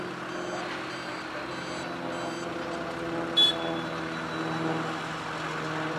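A heavy vehicle's reversing alarm beeping in short repeated tones, stopping about two and a half seconds in, over a diesel engine running steadily. A single sharp clank stands out about three and a half seconds in.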